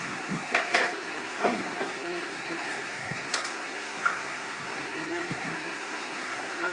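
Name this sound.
power tool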